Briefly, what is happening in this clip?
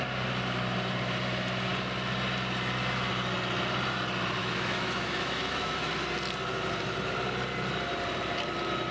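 John Deere tractor's diesel engine running steadily under load while plowing in wet ground. The sound gradually eases a little.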